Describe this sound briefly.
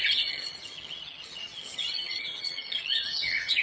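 Bird chirping.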